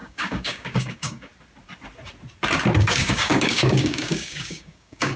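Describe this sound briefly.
Scuffling and knocking on a wooden floor in two stretches, as a cat hops and pounces about while playing.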